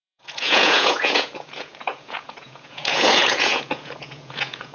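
Close-miked bites into a juicy whole peeled pineapple coated in thick sauce, with wet crunching and chewing. There are two loud bites, one about half a second in and another about three seconds in, with quieter wet chewing between them.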